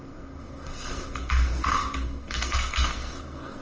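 Computer keyboard typing: a few short runs of keystrokes, starting about a second in.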